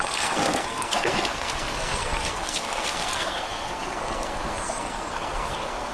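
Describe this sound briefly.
Steady rush of flowing river water, with a bird repeating short, high calls that slide downward, about half a dozen in all. A few soft clicks and rustles come and go.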